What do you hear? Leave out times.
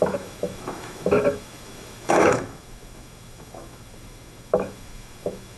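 Sharp knocks from a socket wrench on the 36 mm aluminium steering stem nut of a Yamaha R1 as it is forced loose.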